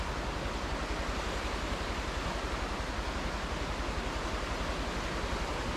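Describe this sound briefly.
A river in flood, swollen and muddy, rushing over rapids: a steady, unbroken rush of white water.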